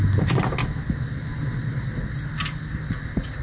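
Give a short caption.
Hand tools clinking on the valve train of a Detroit DD15 diesel engine during a valve-lash adjustment.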